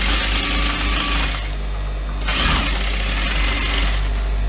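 Global industrial sewing machine stitching through faux leather in short runs, stopping for about a second between them, over the steady hum of its motor.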